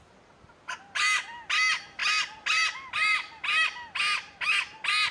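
Malabar pied hornbill calling: a run of about ten loud calls, roughly two a second, starting about half a second in.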